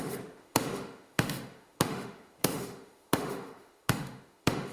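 A steel sledgehammer head is struck repeatedly onto an iPhone 5C with a shattered glass screen lying on a tabletop. There are about nine heavy blows at an even pace, roughly three every two seconds, each a sharp smack that rings off quickly.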